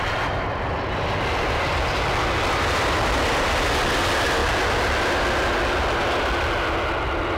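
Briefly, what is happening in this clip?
Airbus A330-243F freighter's Rolls-Royce Trent 700 jet engines: a steady jet whine as the aircraft flares and touches down.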